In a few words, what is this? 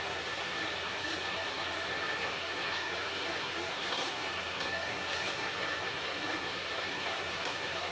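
excavator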